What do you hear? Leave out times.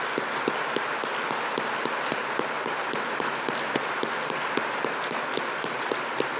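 Audience applauding.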